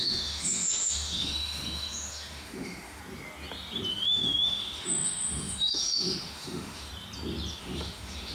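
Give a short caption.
Small birds chirping and singing in short high phrases, several times over.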